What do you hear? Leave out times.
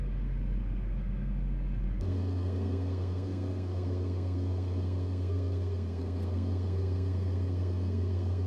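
Diesel engines running steadily, heard from inside a pickup's cab while a wheel loader works at the truck's bed.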